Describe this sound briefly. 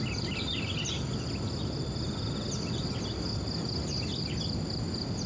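Steady, high-pitched, pulsing chorus of insects such as crickets or cicadas, with short clusters of bird chirps breaking in several times.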